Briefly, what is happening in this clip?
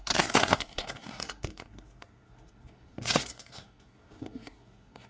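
Foil wrapper of a hockey card pack being torn and crinkled open by hand.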